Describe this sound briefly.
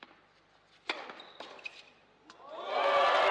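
Tennis rally on an indoor court.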